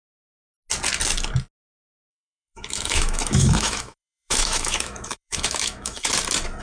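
Foil wrapper of a Topps Turkey Red trading-card pack crinkling and tearing as it is pulled open by hand, in about five short bursts with dead silence between them.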